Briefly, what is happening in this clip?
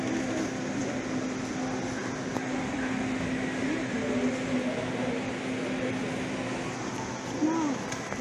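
Indoor shop ambience: a steady low hum with distant, indistinct voices of other people.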